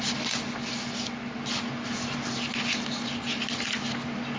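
Sheets of a stapled, printed paper cross-stitch pattern being turned over one after another: short crisp paper rustles and flicks, several times, with a small cluster near the end.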